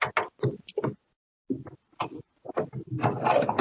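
Irregular small clicks and clacks from parts being handled inside a serger as a removed piece is fitted back into place. The clicks come thicker near the end.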